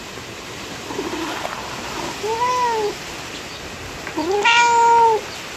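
Domestic cat meowing twice: a short meow that rises and falls about two seconds in, then a louder, longer one that rises and holds about four seconds in.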